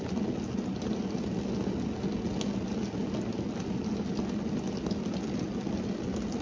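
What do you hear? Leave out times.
Steady rain falling on a car's windscreen and body, heard from inside the car: a dense, even low drumming with a few sharper single drop taps.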